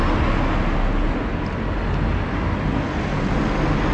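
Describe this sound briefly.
Street traffic noise.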